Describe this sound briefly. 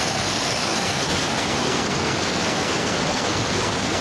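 A mountain stream rushing over rocks and small cascades: a steady, unbroken rush of water.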